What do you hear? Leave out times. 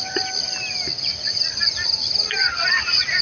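Insects trilling steadily in a high, finely pulsing chorus, with scattered bird chirps.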